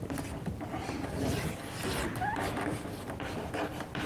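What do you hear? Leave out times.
Chalk writing on a blackboard: short scratching strokes with sharp taps.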